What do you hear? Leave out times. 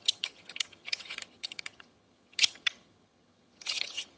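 Small clear plastic packets holding toy figures crinkling as they are picked up and handled, in short irregular bursts with pauses between.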